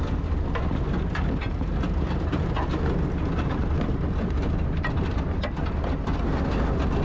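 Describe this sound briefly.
A Massey Ferguson 711 potato harvester running, with its webs and picking table rattling and clicking as soil, clods and stones pass over them. A steady low engine sound runs underneath from the Massey Ferguson 35 tractor pulling it.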